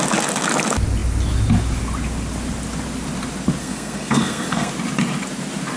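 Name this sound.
cooking pot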